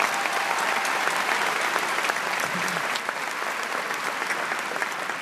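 Large audience applauding, dense clapping that holds steady and then slowly dies away near the end.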